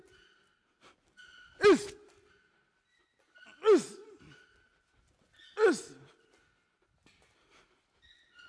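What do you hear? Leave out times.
A boxer's sharp, voiced exhales as he throws punches, each a short falling hiss-and-grunt.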